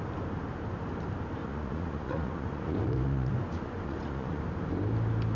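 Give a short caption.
Harbour ambience: a steady low rumble.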